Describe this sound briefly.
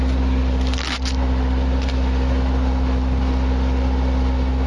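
An engine running steadily at a constant speed, a low droning hum.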